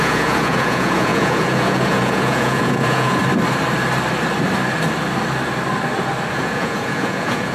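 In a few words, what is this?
diesel locomotive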